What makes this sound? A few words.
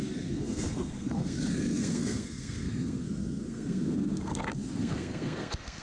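waves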